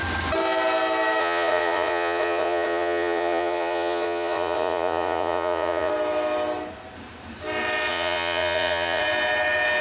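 Multi-chime air horn of a Norfolk Southern AC44 freight locomotive blowing a long, steady chord of several tones. A short break about seven seconds in, then a second long blast.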